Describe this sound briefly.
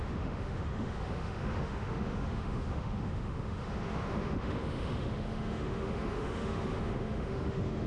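Wind rushing over the microphone during a road bike ride, with motor traffic alongside.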